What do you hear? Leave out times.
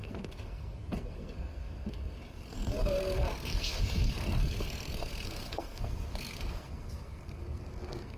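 BMX bike being ridden, with low wind rumble on the handlebar-mounted camera's microphone and scattered knocks and rattles from the bike and tyres.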